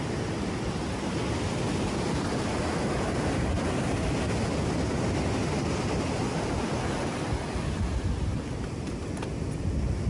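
Ocean surf breaking and washing up a sandy beach, with wind buffeting the microphone; the wash swells about midway. A few light clicks come near the end.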